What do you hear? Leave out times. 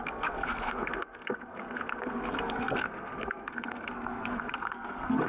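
Underwater sound picked up by a waterproof camera's microphone while snorkelling: a muffled, dull noise of moving water, with many crackles and clicks.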